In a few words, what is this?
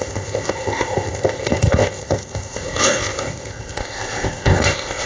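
whisk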